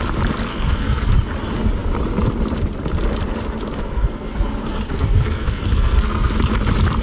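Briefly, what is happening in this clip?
Mountain bike riding down a rough dirt trail: continuous tyre and wind noise, with the chain and frame rattling and knocking over bumps.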